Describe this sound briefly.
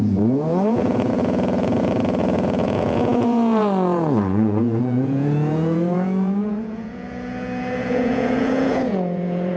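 Ford Fiesta R5 rally car's turbocharged 1.6-litre four-cylinder engine revving hard, the pitch climbing and dropping again and again through gear changes, with abrupt cuts between passes.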